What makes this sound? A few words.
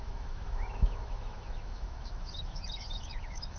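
bird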